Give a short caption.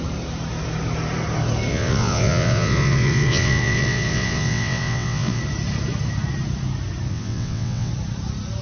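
Motor vehicles passing on a nearby road over a steady low rumble of traffic.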